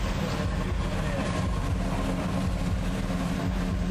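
Jet ski engines running steadily, with an even drone and no revving.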